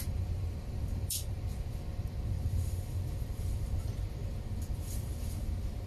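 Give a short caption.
Steady low rumble of a moving passenger train heard from inside the carriage, with a faint steady hum and occasional light clicks.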